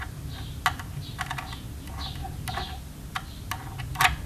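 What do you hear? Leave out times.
Light metallic clicks and taps from an aluminium valve shield and its base on the chassis being handled and fitted, scattered irregularly.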